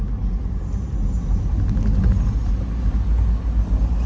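Steady low rumble of a car driving on a city road, heard from inside the cabin: engine and tyre noise.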